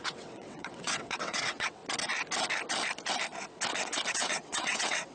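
Ferro rod scraped hard with a metal striker, a run of short rasping strokes at about three or four a second that stops about five seconds in.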